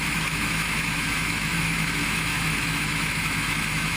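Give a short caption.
Open-cockpit biplane's piston engine and propeller running, with wind rushing past the cockpit.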